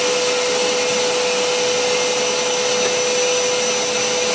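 Small benchtop disc sander running steadily with a held motor hum. Near the end it is switched off, and its pitch starts to fall as the disc winds down.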